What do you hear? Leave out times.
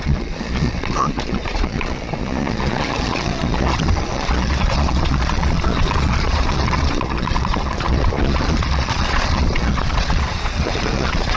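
Mountain bike running down a rough bike-park trail: tyres on dirt and stones and the bike clattering and rattling over bumps, with wind rumble on the microphone.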